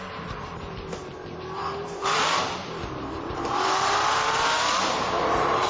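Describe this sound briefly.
Twin-turbocharged Ford GT40's V8 revving hard under full acceleration with its rear tyres spinning and smoking.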